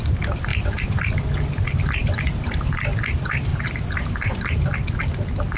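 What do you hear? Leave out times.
A cat lapping chicken broth from a bowl.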